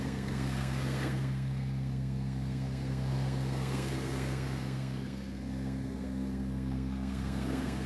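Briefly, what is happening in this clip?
Small waves washing and surging over rocks and sand at the shoreline, over a steady low motor hum.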